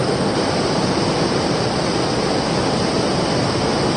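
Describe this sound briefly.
Stream water rushing steadily and loudly, a constant noisy wash.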